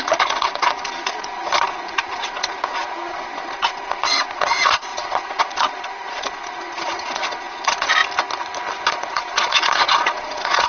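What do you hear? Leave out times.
Plastic parts of an LED solar spotlight and its solar panel being handled and fitted together by hand: an uneven run of light clicks, taps and rattles as pieces are pressed and snapped into place and set down on a wooden table.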